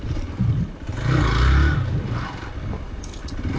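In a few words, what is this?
motorcycle engine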